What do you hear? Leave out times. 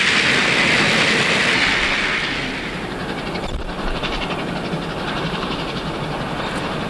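A steam-hauled passenger train passing close at speed, its carriage wheels clattering over the rail joints.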